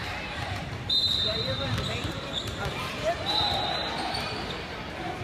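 Voices of players and spectators talking in an echoing gymnasium, with a steady high-pitched squeal that starts about a second in and lasts over a second, and a shorter one about three and a half seconds in.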